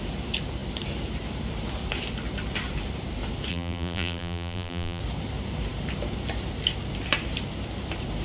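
A plastic spoon scraping and clicking against a disposable plate while scooping up food: faint, scattered clicks every second or so over a steady low hum.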